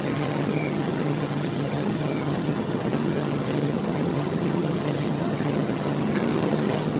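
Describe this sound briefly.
DT8 light rail trains running past on the tracks.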